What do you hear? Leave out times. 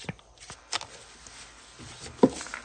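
Foam-soaked kitchen sponges squeezed over and over in rubber-gloved hands.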